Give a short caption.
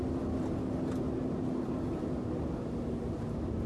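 Truck engine running at a steady cruise, with tyre and road noise from a wet highway, heard from inside the cab. The engine drone holds one tone that drops slightly a couple of times.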